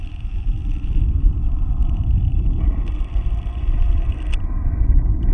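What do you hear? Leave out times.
Low, uneven rumble picked up by the onboard camera of a high-altitude balloon payload, with a faint steady high-pitched whine above it.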